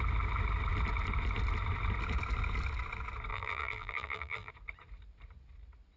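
Piper J3 Cub's engine running steadily, heard from inside the cockpit, then shut down about three and a half seconds in: a few last uneven pulses as the propeller winds down, and the engine dies away.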